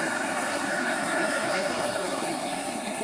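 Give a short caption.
Handheld propane torch burning with a steady hiss as its flame is worked up and down a freshly thrown clay pot to stiffen the wet wall.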